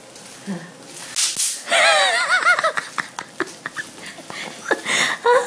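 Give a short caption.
Bubble wrap being popped by hand: scattered sharp pops at uneven intervals.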